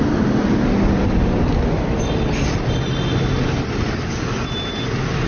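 A rubber-tyred replica trolley bus pulls up to the stop with its engine running, its brakes giving thin high squeals and its air brakes a hiss about two and a half seconds in, then idles at the curb with a low steady hum.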